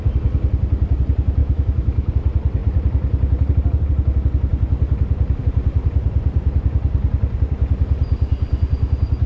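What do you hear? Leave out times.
Motorcycle engine running steadily while riding, with an even, rapid pulse from the engine.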